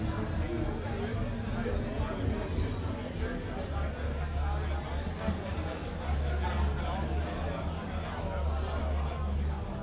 cologne, konrad adenauer ufer, rheintriaden, c/o pop publikum
fachsimpelndes multiplikatorenpublikum bei der eröffnung der c/o pop 2008
soundmap nrw:
social ambiences, topographic field recordings
August 2008